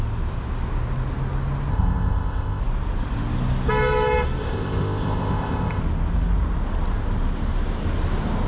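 Street traffic: cars driving through an intersection with a steady engine and tyre noise, and one short car horn toot about halfway through.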